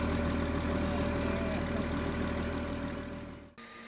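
Engines of armoured military trucks idling steadily, with a constant low drone and several fixed tones. The sound cuts off suddenly about three and a half seconds in, leaving a faint steady hum.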